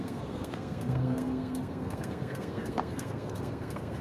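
A jump rope slapping asphalt in a steady rhythm of sharp clicks as the man skips.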